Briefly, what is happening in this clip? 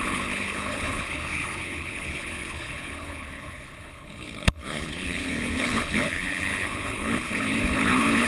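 Motocross bike engine ridden hard.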